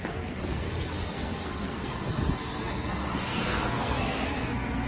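A car passing close by on a city street, its tyre and engine noise swelling about three seconds in and then easing, over a steady low traffic rumble.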